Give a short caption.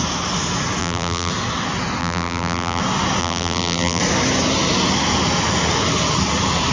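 A loud, steady engine drone: a low hum that wavers slightly in pitch over a wide rush of noise.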